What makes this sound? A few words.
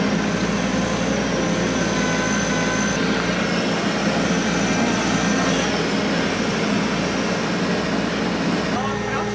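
excavator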